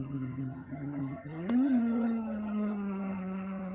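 A long drawn-out vocal sound: a steady low note, a quick rise in pitch about one and a half seconds in, then one long note sliding slowly down.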